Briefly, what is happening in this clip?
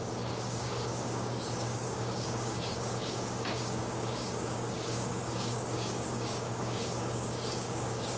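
Chalk scraping on a blackboard in quick, repeated strokes as a row of looping coils is drawn, over a steady low hum.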